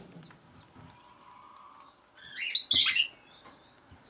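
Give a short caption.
Parrots calling.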